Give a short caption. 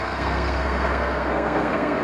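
Guy Wulfrunian double-decker bus's diesel engine driving past under power, growing louder, easing off.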